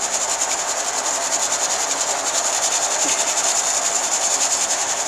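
Hardwood ash being sifted through a wire-mesh strainer shaken over a stainless steel pot: a steady, rapid, even rustling hiss.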